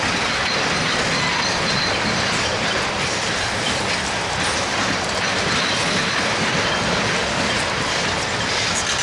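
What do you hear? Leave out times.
Freight train tank cars rolling past, their wheels clicking over the rail joints.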